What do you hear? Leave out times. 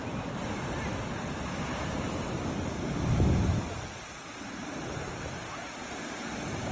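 Ocean surf breaking and washing up the beach in a steady rush, with wind rumbling on the microphone.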